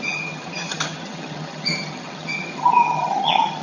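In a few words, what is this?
dove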